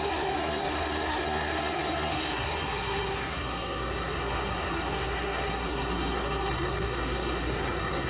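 Two electric air compressors running together while filling their tanks: a 2-gallon HDX pump with a steady hum drowns out a Campbell Hausfeld 8-gallon quiet compressor (model DC080500). The sound drops slightly in level about two and a half seconds in.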